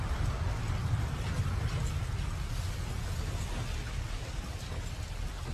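Low rumbling roar of a crashed jet airliner skidding on its belly through desert sand, slowly dying away.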